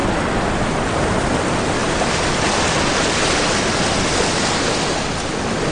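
Ocean surf on a sandy beach: a steady rush of breaking waves that swells a little around the middle.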